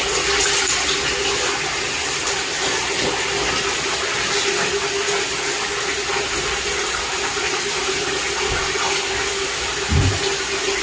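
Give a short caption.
Bathroom sink tap running steadily into the basin while someone washes at it.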